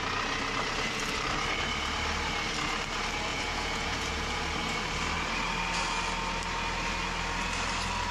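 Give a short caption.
Zetor Proxima tractor's diesel engine running steadily.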